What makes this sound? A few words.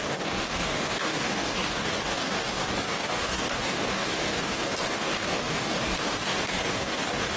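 stream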